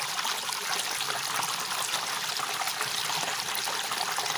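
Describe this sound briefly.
Water swirling down a drain hole in a whirlpool: a steady rushing, trickling flow.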